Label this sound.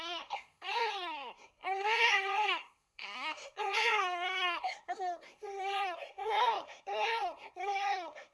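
voice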